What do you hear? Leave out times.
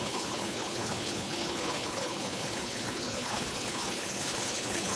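Industrial food-processing machinery running under test: chocolate coating pans, melting tanks and a chiller giving a steady whir with a low hum.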